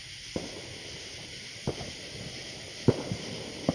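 Firecrackers going off in five sharp, irregular bangs, the loudest about two and a half seconds in, over a steady high hiss.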